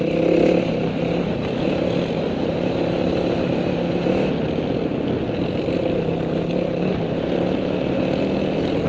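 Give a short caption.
Dirt bike engine running under load on a trail, its revs repeatedly climbing and dropping with throttle and gear changes.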